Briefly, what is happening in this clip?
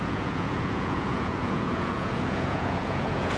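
Steady road traffic noise from passing cars and motor scooters.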